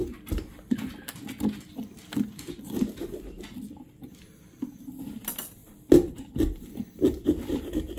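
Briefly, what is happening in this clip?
Pumpkin carving knife sawing through a pumpkin's rind and flesh: runs of short, irregular scraping cuts with brief pauses.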